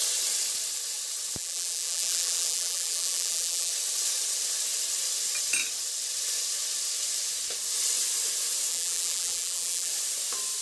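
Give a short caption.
Frozen green peas hitting hot oil with cumin seeds.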